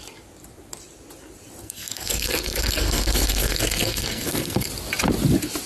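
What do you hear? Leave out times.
Spinning reel cranked fast while bringing in a hooked fish.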